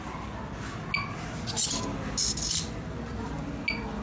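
Small servo motors of a DIY robot dog whirring in short bursts as its legs move. There are two sharp clicks with a brief ring, about a second in and near the end.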